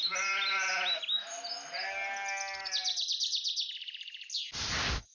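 Two wavering, bleat-like animal calls, the second one higher. Rapid high chirping follows, then a short loud whoosh about four and a half seconds in.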